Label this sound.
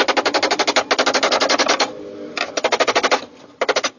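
power tool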